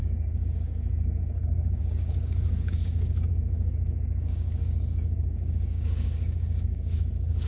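Car engine idling, a steady low rumble heard inside the cabin, with faint chewing.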